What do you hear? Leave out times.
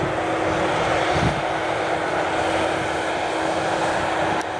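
Claas Jaguar 980 forage harvester chopping maize, its engine and chopper running under load as one loud, steady drone with a held tone, and a tractor running alongside.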